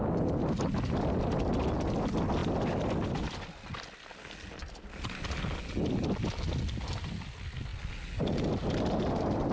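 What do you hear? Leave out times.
Mountain bike riding down a dirt singletrack: tyres rumbling over dirt and stones and the bike rattling over bumps, with wind on the microphone.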